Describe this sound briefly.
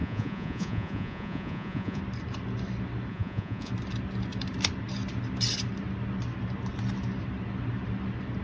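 Small scissors snipping slits into a folded paper index card.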